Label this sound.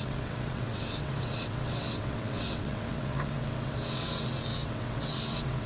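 wire wheel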